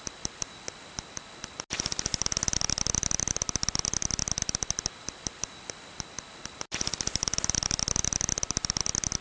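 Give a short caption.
Long-eared bat echolocation calls rendered audible.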